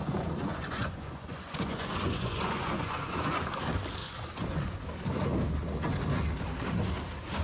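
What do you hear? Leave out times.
A rag scrubbing the inside of a hollow plastic IBC tote in quick, uneven strokes.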